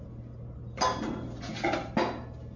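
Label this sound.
faucet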